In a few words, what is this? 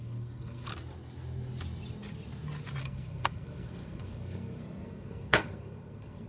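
masonry tool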